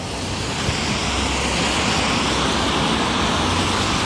Sound effects > Vehicles
Car driving 5
engine, hervanta, outdoor, road